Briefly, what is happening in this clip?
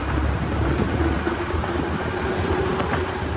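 1944 Willys Jeep's four-cylinder flathead engine running steadily as the jeep drives down a dirt trail, under a heavy low rumble.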